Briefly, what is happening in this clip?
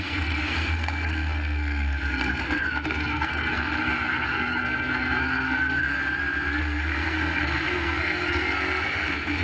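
Crate V8 engine of a dirt late model race car at racing speed, heard from inside the cockpit. It runs loud and steady throughout.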